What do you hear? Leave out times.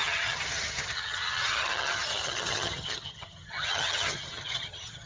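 Traxxas Slash electric RC truck driving, its motor whine rising and falling in pitch, over a steady rushing hiss from the tires on grass, leaves and concrete.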